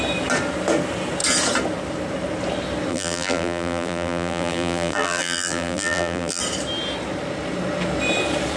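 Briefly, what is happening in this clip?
Red amaranth leaves sizzling as they fry in a metal karahi, a steady hiss.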